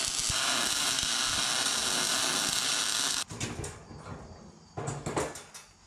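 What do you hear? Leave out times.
Electric arc welding on steel.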